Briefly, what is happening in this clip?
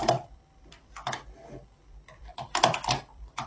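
Knitting needles clicking against each other at an uneven pace as stitches are worked.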